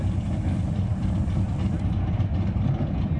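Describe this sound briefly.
1971 Chevrolet Camaro drag car's engine running at low revs.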